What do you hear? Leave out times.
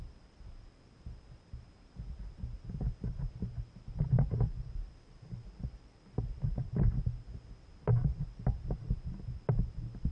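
Irregular knocks and low thumps on a plastic kayak, with sharp clicks mixed in, while a small caught fish is handled in the boat. The knocks come in clusters with short quiet gaps between them.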